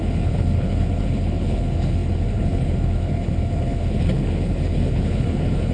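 Piper Warrior II's four-cylinder Lycoming engine and propeller running steadily, heard as a loud, even drone inside the small plane's cabin.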